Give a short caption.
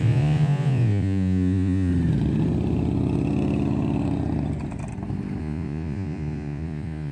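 A Suzuki Katana 600 and a Victory Judge V-twin motorcycle pulling away, their engine notes rising and dropping through gear changes and fading as they ride off. After a cut, a KTM 125 SX two-stroke dirt bike engine runs steadily.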